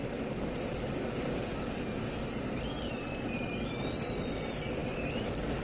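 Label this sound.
car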